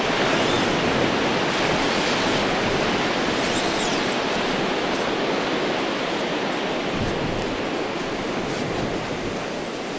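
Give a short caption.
Ocean surf washing onto a coral-sand beach.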